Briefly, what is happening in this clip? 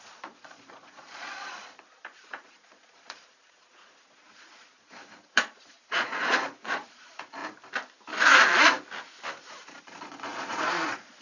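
Metal drain-snake cable being pulled out of a sink drain through a rag in a gloved hand.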